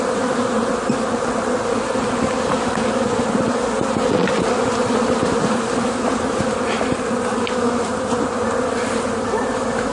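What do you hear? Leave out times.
A colony of Caucasian honeybees buzzing with a steady hum in an opened hive, with a few light clicks now and then.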